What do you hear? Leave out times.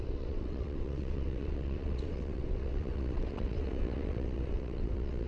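Loud, steady low rumble of outdoor city noise, with a few faint clicks.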